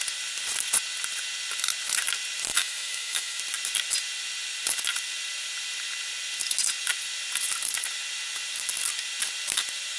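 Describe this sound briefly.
Irregular small clicks and taps of hand tools and wires being handled on a workbench, over a faint steady hiss.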